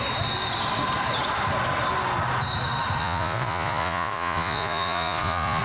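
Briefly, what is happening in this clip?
Basketball game in play: a ball bouncing on the court and several short, high squeaks, over the chatter of spectators.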